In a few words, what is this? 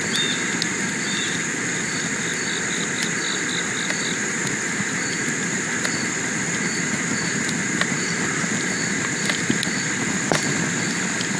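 fire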